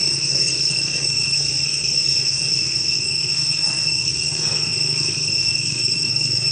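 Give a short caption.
Steady, high-pitched insect drone from a chorus of insects such as cicadas or crickets. Under it runs a low, even hum. Both sound without a break throughout.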